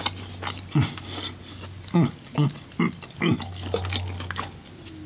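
Five short, low grunts, each dropping sharply in pitch: one about half a second in, then four in quick succession, over faint clicks.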